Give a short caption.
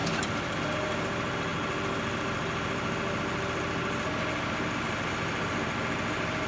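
New Holland combine harvester running steadily, its engine and threshing machinery giving a constant hum of many tones.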